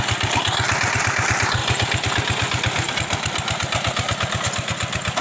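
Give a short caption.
Single-cylinder diesel engine of a two-wheel hand tractor with cage wheels, running with a steady rapid chugging while it plows a flooded rice paddy.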